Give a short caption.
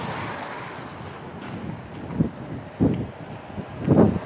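Wind buffeting an outdoor microphone in irregular gusts.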